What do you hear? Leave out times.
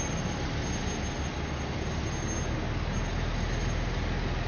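Small center-cab diesel switcher locomotive running steadily at low speed as it backs into the engine house, a constant low engine rumble.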